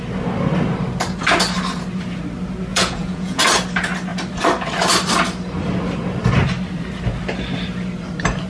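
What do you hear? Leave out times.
A string of sharp knocks and clatters as kitchen cabinetry is opened and shut and cutlery rattles while a metal spoon is fetched.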